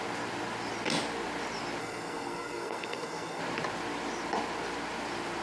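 Plastic LEGO burr puzzle pieces knocking and clicking against each other and the tabletop as the puzzle is taken apart: one sharp knock about a second in, then a few lighter clicks.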